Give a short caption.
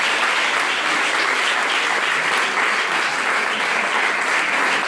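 An audience applauding: dense, steady clapping that breaks out suddenly and keeps up at full strength.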